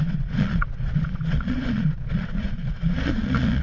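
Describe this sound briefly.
Wind buffeting a GoPro's microphone on an exposed ridge, a loud, steady low rumble that swells and dips, with occasional short knocks.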